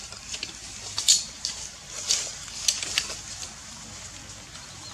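Macaque eating a banana: a handful of irregular wet smacking and squishing sounds from its mouth and the fruit, a few seconds in, over a steady outdoor hiss.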